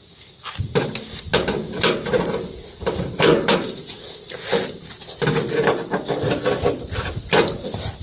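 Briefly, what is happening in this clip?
Rustling, crinkling and clicks as duct tape and padding are cut and pulled off a calf's leg splint. The sounds come in irregular bursts.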